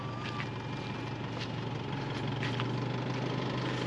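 4x4 engine running at low revs while slowly manoeuvring a caravan into position, a steady low hum that grows gradually louder.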